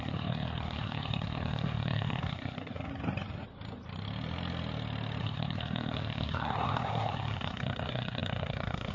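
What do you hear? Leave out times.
Tractor engine running steadily.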